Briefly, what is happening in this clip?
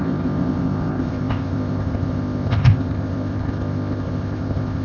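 Steady electrical mains hum.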